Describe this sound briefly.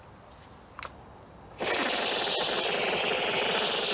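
Powder coating gun spraying, a steady rushing hiss of air and powder in three bursts.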